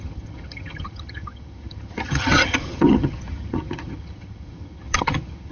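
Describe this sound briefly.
Seawater splashing and dripping as a speared flatfish is lifted out of the shallows.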